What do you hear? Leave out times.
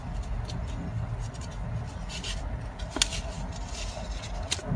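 Folded origami paper crinkling and crackling in the fingers as it is pinched and creased: a scatter of small dry clicks and rustles, with a couple of sharper crackles later on.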